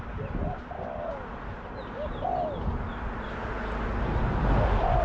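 Spotted doves cooing in repeated short, arched coos. A few small birds chirp faintly, and a vehicle passes on the road, loudest about four and a half seconds in.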